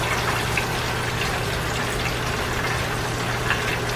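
Chicken pieces deep-frying in a pot of hot oil on low-medium heat: a steady sizzle of bubbling oil.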